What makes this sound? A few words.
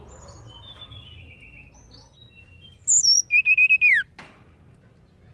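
blue flycatcher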